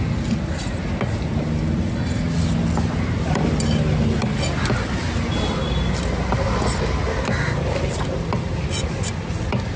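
Heavy cleaver chopping fish on a wooden chopping block: about seven sharp, irregularly spaced chops over steady background noise.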